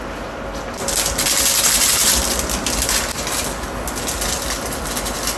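Noodles and vegetables frying in a pan, sizzling and crackling; the sizzle swells about a second in, then settles to a lower steady crackle.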